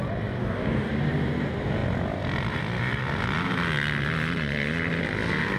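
Several racing quad ATV engines running and revving together, their pitch wavering up and down as the riders work the throttle.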